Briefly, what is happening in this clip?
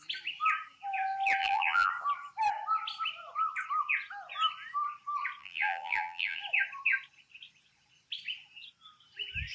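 Forest birds chirping.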